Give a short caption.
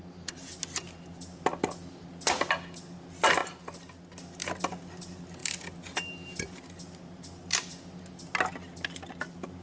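Kindling being chopped with a hatchet.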